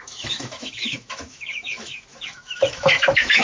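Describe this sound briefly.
Young chicks peeping in quick, high, falling chirps, with a hen clucking now and then.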